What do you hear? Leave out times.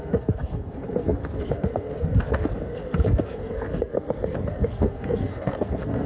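Skateboard wheels rolling over a concrete sidewalk in a steady rumble, with frequent irregular clicks and knocks from the boards crossing the pavement.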